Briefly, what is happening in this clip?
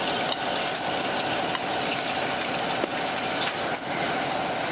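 CNC double-spindle deep-hole drilling machine running, its two opposing drills cutting into a metal workpiece from both ends under flood coolant: a steady, dense machining noise with a thin high whine.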